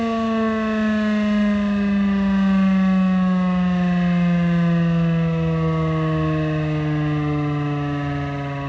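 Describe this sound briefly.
Rooftop outdoor warning siren sounding its daily noon test.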